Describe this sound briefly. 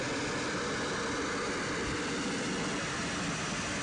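Norfolk & Western 475 steam locomotive working by close at hand: a loud, steady rush of noise with no clear beat.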